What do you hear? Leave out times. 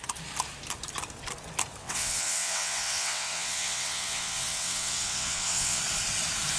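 Steam locomotive on a sugar cane train working with a steady hiss of steam and exhaust.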